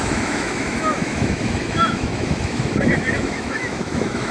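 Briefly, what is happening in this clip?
Sea surf breaking and washing up a sandy beach: a steady rush that swells and eases as each wave comes in, with faint voices of people in the water.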